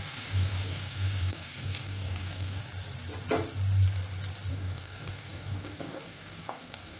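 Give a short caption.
Chopped onions with ginger-garlic paste and garam masala sizzling in hot oil in a non-stick kadai, stirred with a wooden spatula that scrapes and taps against the pan a few times.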